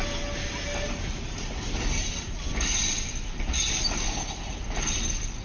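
Freight train rolling past, a steady loud rumble of wagons on the track with a hissing surge every second or so.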